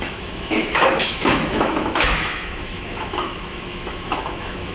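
Power cord plug being handled and pushed into the electrical safety analyzer's mains socket: a few light plastic clicks and knocks, about one, one and a half and two seconds in, with fainter ones later.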